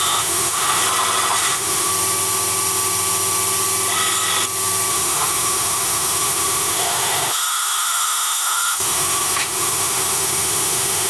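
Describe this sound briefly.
Belt grinder running steadily.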